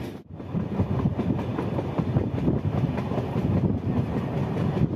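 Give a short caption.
Steady rumble and clatter of a moving train's wheels on the track, heard from aboard the train.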